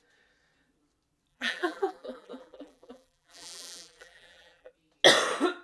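A woman's catching breaths building to one loud, sudden sneeze about five seconds in, into her hand.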